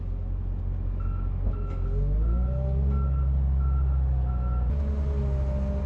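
A heavy machine's engine running, rising in pitch about two seconds in, while a backup alarm beeps steadily and stops about four and a half seconds in.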